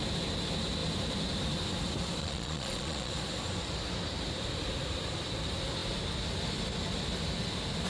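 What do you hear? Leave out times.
Steady low rumble of the Dassault Falcon 2000 business jet, with a faint steady whine on top.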